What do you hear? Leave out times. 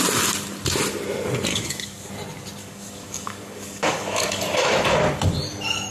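Small tools and parts being handled on a workbench.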